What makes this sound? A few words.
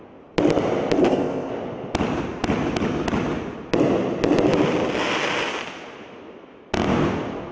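fireworks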